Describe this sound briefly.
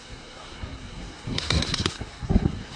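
Airsoft electric guns (AEGs) firing on full auto.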